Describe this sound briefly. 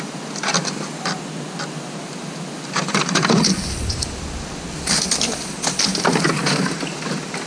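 Eastern gray squirrel scrambling through leaf litter and up a wooden fence post: irregular bursts of quick scratching and rustling.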